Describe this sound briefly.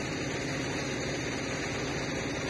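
Steady heavy-machinery drone from a JCB 3DX backhoe loader's diesel engine working, together with a stone-screening plant's conveyor running.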